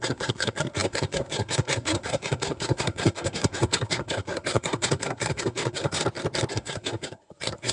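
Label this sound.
ratchet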